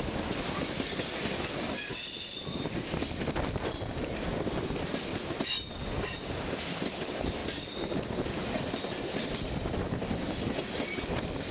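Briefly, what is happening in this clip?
Freight train of tank cars rolling past close by, its steel wheels clattering over the rails.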